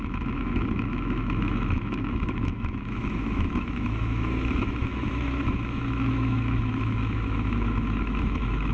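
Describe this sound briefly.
Motorcycle engine running at road speed, with wind rushing past. The engine note rises and falls gently with the throttle.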